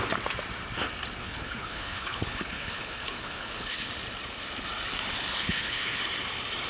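Steady hiss of open-sea water washing along a sailing catamaran's hulls in light air, swelling gently around the middle. There are a few light ticks in the first second or so.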